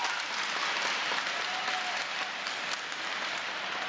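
Spectators clapping and applauding at an ice rink, with a couple of short calls from the crowd near the start and about two seconds in.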